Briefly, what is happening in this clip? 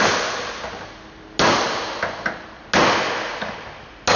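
Repeated hammer blows on the steel yoke of a driveshaft held in a vise, knocking the bearing cups out of a worn universal joint.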